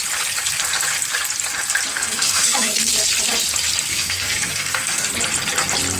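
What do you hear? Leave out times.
Chicken pieces frying in shallow hot oil in a wok, a steady sizzle with fine crackles, as the pieces are turned and lifted out with metal tongs.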